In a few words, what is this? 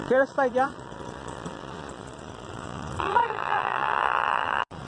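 walkie-talkie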